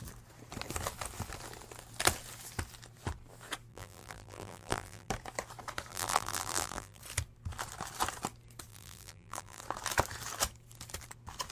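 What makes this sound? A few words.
shrink wrap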